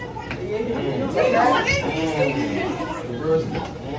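Several people talking at once, an indistinct chatter of voices in a large hall.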